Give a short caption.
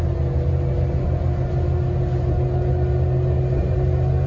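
Inside a city transit bus under way: a steady low rumble of engine and road noise, with a steady hum above it.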